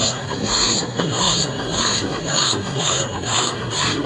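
Model narrow-gauge steam locomotive chuffing slowly and evenly, about two hissy puffs a second.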